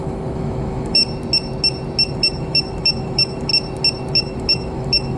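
Creality CR-10 SE touchscreen beeping once for each tap on the plus button as the extrude length is stepped up: one short high beep, then a quick run of about fourteen identical beeps at roughly three a second. A steady low hum runs underneath.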